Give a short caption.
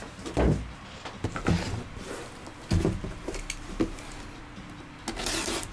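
Clear plastic jersey bag crinkling and rustling as it is handled and torn open.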